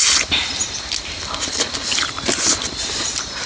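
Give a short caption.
A person eating fresh grapefruit segments.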